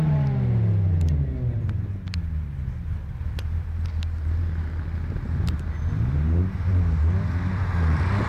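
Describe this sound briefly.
Car engine heard from inside the cabin.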